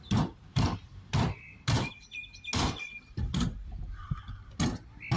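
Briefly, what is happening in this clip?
Stunt scooter riding a mini ramp.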